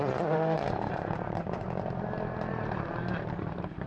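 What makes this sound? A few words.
rally car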